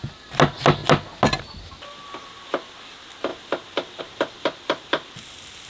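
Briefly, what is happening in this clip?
Knife chopping on a wooden cutting board.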